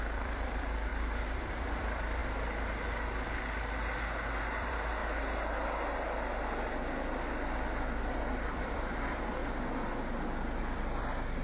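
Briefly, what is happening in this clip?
Ambulance helicopter's turbine and rotor running at takeoff power as it lifts off, a loud, steady noise that does not let up.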